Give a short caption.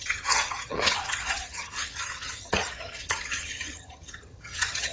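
Metal spoon scraping and clicking against a plastic bowl and a clear plastic container as crumbled biscuit mixture is scooped, dropped in and pressed down: a faint, irregular run of short scrapes, taps and crumbly rustles.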